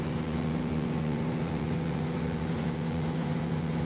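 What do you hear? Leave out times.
Piper PA-28 Warrior's four-cylinder Lycoming engine and propeller droning steadily in flight, heard inside the cabin.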